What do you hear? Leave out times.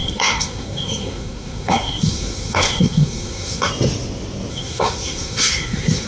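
Rainbow silicone pop-it fidget toy.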